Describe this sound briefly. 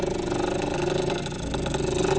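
Lathe spinning a cast epoxy resin blank while a turning gouge cuts it, a steady rough cutting noise over the lathe's motor.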